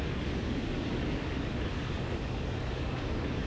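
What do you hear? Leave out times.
Pontoon boat under way at speed: steady wind buffeting the microphone and water rushing past the hull over a low engine drone.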